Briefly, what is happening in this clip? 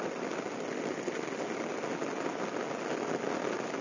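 Heavy rain falling steadily on a wet asphalt road, an even continuous noise with no breaks.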